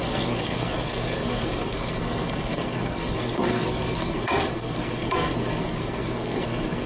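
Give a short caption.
Sauce with sweet potato leaves sizzling and bubbling steadily in a stainless steel wok, stirred with a wooden spatula.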